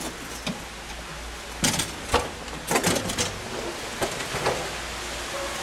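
A door being pushed open and handled: a run of sharp clicks and knocks, loudest around the middle, giving way to a steady hiss of background noise near the end.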